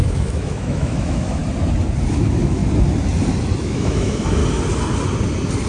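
Sea wind buffeting the microphone in a steady low rumble, with surf behind it.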